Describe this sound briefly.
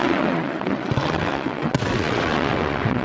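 Aerial fireworks shells bursting in quick succession: a loud, unbroken barrage of booms running into one another.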